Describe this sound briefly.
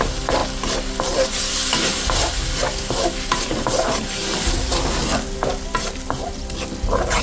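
Vegetables and an egg sizzling in a hot stainless-steel wok while a wooden spatula stirs them, with frequent sharp knocks and scrapes of the spatula against the pan.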